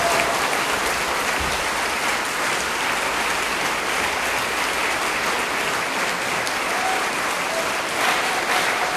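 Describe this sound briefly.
Concert audience applauding, a steady wash of clapping that carries on unbroken.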